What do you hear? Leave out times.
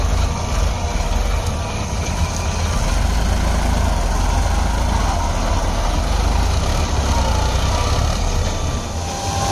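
Heavy diesel engine of a CNH sugarcane harvester running steadily under load while cutting cane: a deep, constant drone.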